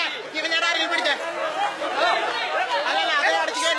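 Several people talking at once in Hindi, overlapping chatter with no other sound standing out.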